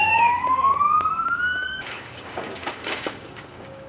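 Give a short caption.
Ambulance siren sounding four rapid up-and-down sweeps.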